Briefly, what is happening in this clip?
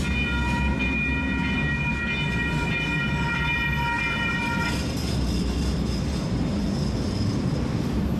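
Light rail trains passing through a grade crossing.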